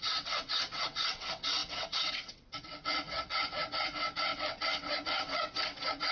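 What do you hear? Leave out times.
Hacksaw sawing through the hammer-axe's old haft held in a vise: quick back-and-forth strokes with the thin blade ringing.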